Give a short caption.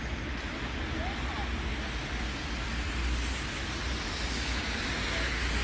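Steady outdoor street noise: a hiss of traffic on wet roads, with wind rumbling on the microphone.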